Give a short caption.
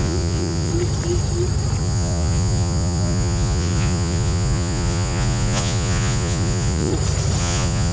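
Steady, high-pitched insect drone in two bands, with a low hum beneath.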